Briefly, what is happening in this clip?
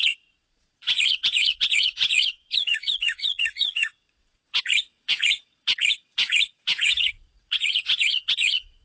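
Sooty-headed bulbul calling loudly and without let-up.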